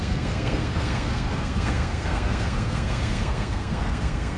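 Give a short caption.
Norfolk Southern manifest freight train rolling past: a steady rumble of cars going by, with wheels clicking over the rail joints.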